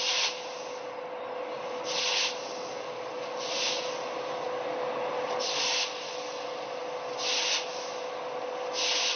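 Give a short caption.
Red-hot leaf-spring steel cleaver blade being quenched in a bucket of water to harden it, dipped in and out repeatedly.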